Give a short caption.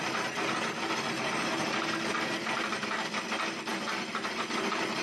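Belt-driven cutting machine running, its cutter wheel grinding into the steel shell of a refrigerator compressor to cut it open.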